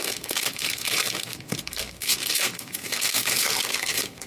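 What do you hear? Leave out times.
Plastic-wrapped packs of trading cards being torn open and their wrappers crinkled: a string of short, irregular ripping and rustling sounds.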